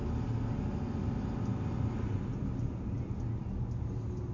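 2009 Ford F-350's 6.4-litre Power Stroke V8 diesel running steadily, heard from inside the cab.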